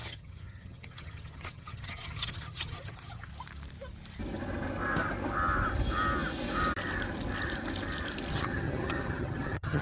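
Water pouring from a plastic bottle into a nonstick frying pan, starting abruptly about four and a half seconds in and splashing steadily, with a regular run of short repeated honk-like tones over it. Before that there is only faint rustling and clicks.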